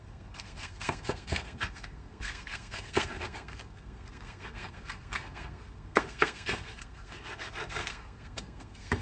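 Chef's knife cutting through a kimbap roll and knocking on a wooden cutting board in a run of sharp strokes and scrapes. Near the end the blade scrapes fallen filling across the board.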